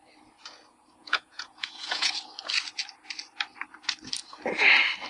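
Handling noise from a small circuit board and its USB cable being plugged in: a quick run of small clicks and rustles, several a second, with a louder rustling rush near the end.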